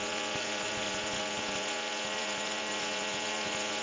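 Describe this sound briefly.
YS FZ63S four-stroke model-aircraft glow engine running at high speed without a muffler, turning an APC 11x7 propeller.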